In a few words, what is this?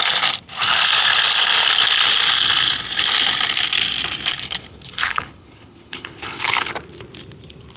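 toy car motor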